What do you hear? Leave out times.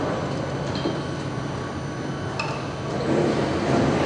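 Car factory assembly-line noise: a steady hum of machinery with occasional metallic clicks and knocks.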